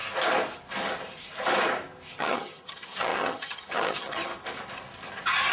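Toy car pushed back and forth so its wheels scrape and rub in a rhythm of about one stroke a second, the way a friction-motor car is revved up. Near the end a steady whirring hiss starts.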